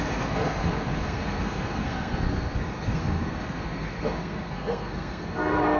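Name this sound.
train horn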